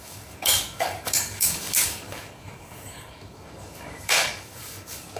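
Scissors snipping through the seal on a smartphone's cardboard retail box: about five sharp snips close together over a second and a half, then one louder sharp click a couple of seconds later.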